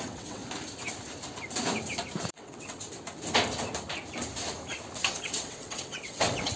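Three-week-old broiler chicks peeping softly now and then, short cheeps scattered through the flock, with a few faint knocks.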